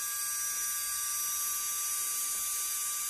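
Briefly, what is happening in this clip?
Saeyang SH20N and SH37L micromotor handpieces running unloaded in reverse with a steady high whine, during the run-in of their freshly replaced bearings.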